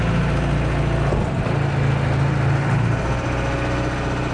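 Old diesel Land Rover engine running steadily, with a brief dip about one and a half seconds in.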